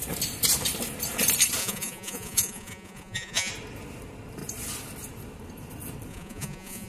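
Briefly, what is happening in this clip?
Metallic clinking and clattering from handling a bus's rear dual wheel and its tools.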